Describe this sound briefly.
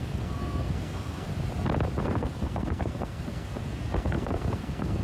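Reversing alarm on a tracked lifeboat launch vehicle beeping in a steady, rapid series over the vehicle's low engine rumble, with wind buffeting the microphone.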